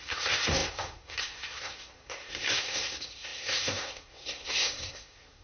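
A sheet of painted paper rustling and crinkling as it is lifted and handled, with a brush scrubbing across it, in a run of short rustles.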